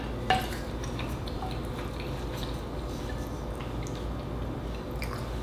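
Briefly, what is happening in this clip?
Wooden spoon knocking and scraping against a glass bowl, each knock ringing briefly.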